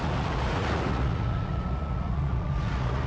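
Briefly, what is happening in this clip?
Small waves washing on a sandy shore.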